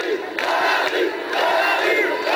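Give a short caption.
A crowd of demonstrators chanting and shouting, many voices at once.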